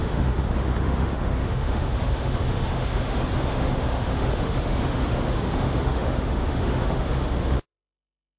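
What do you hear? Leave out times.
Drone flying.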